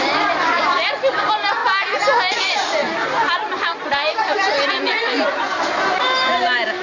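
Speech: several voices talking over one another, a woman's voice among them.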